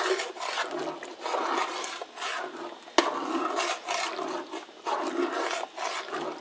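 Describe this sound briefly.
Long steel spoon stirring a thick lentil and cracked-wheat paste in a large steel pot.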